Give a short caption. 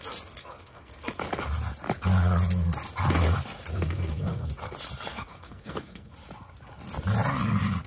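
Two dogs play-fighting.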